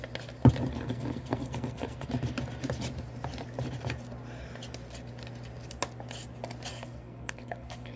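A spoon stirring and scraping inside a plastic cup, mixing glue and dish soap into slime, with quick clicks and scrapes and one sharp knock about half a second in.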